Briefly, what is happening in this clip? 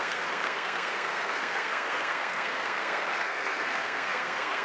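Audience applauding steadily.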